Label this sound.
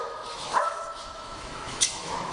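dog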